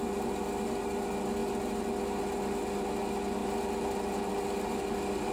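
Metal lathe running with its spindle slowed, a steady hum of motor and gearing made of several held tones, no cutting heard.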